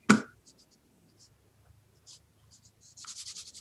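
Computer mouse being handled: a sharp click about a third of a second in, a few faint ticks, then near the end a fast, even run of small ticks from the scroll wheel being turned.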